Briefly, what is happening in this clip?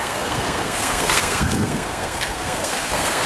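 Small waves washing in on a sandy shore, a steady rushing noise, with wind buffeting the microphone.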